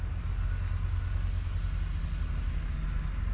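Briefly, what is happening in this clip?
Steady low rumble of idling diesel semi-truck engines.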